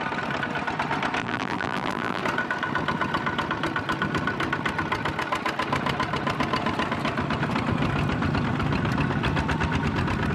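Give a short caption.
Kubota RT155 power tillers' single-cylinder diesel engines running under load as they haul loaded trailers, a rapid, even beat of firing strokes that holds steady throughout.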